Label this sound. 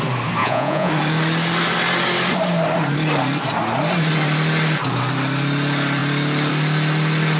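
car engine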